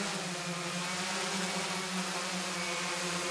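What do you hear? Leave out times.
Giant hexacopter's six electric motors and propellers, driven by Castle Creations Phoenix Edge100 speed controllers, hovering with a loud, steady buzzing hum.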